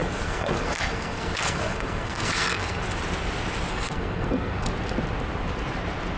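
Handling noises from unpacking parts: a few light knocks and clicks and a short rustle in the first three seconds, over a steady low room hum.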